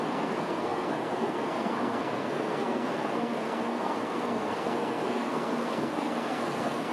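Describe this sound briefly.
Steady whirring hum of the Doctor Yellow 923 series shinkansen's blowers and cooling equipment while the train stands at the platform, with a faint low tone under it.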